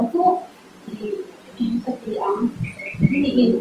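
A woman speaking in short phrases with pauses, in a small room, and a bird calling in the background with a few short high rising notes about three seconds in.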